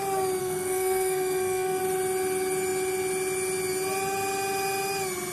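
Twin electric ducted fans of a Dynam Turbojet 550 RC Cessna Citation II jet running at low power as it taxis, a steady whine that dips slightly in pitch about four and a half seconds in.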